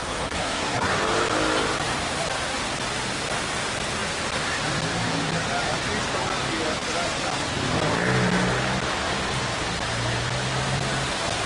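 Busy street-square ambience: a steady background wash with people's voices in the crowd and a car's engine running past, loudest about seven and a half seconds in.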